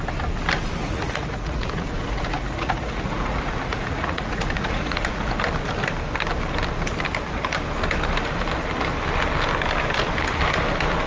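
HO-scale model passenger cars rolling past on the track, their wheels making small irregular clicks that come more often and louder in the second half, over a low steady hum.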